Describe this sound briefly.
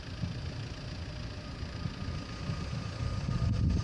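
Double-deck electric regional train approaching through the station tracks.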